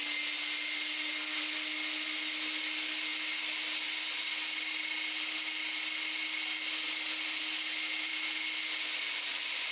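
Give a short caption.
Chicago Electric 10-inch, 15-amp benchtop table saw running with a steady, loud motor whine as its blade spins.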